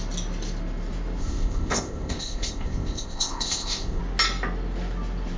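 Metal cutlery clinking against china plates as a table is set: a scatter of light clinks, the sharpest about halfway through. A steady low hum runs underneath.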